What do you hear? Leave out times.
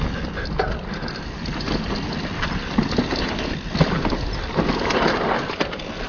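Mountain bike ridden down a rough trail: tyres rumbling over dirt and roots, with the bike rattling and knocking continually over bumps.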